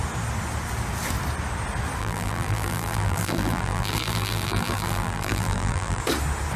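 Folding plastic picnic table with attached benches being unfolded and set up: a few sharp clacks and knocks as its parts swing out and settle, the loudest about three and a half seconds in, over a low steady rumble.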